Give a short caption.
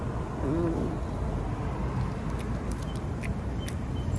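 Close-up chewing of a fast-food sandwich, with faint wet mouth clicks, over a steady low rumble of road traffic.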